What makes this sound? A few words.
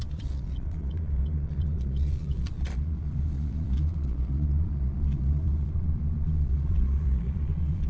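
car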